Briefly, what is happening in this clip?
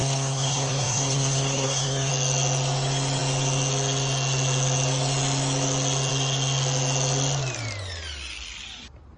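Griot's Garage 3-inch random orbital polisher running steadily at speed setting 5, its foam correcting pad working compound on painted bodywork.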